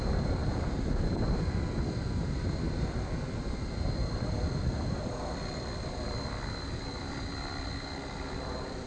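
Gaui X5 electric RC helicopter in flight, its motor whine and main rotor noise holding a steady pitch on a fixed 70% throttle with no governor. The sound eases slowly in the second half as the helicopter flies farther out.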